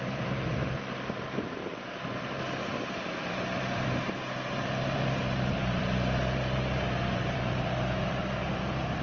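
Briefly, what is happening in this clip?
Diesel farm tractor engines running steadily under load while pulling rotary tillers through flooded paddy mud. The engine note breaks off and picks up again a few times.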